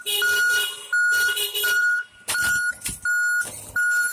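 Forklift's backup alarm beeping at one steady pitch, about three beeps every two seconds. A whir and hum from the machine runs under it in the first two seconds, and a few sharp knocks follow.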